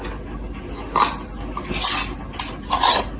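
Metal canning lid and screw band clicking and scraping against a glass jar as the band goes on, in a few short bursts in the second half.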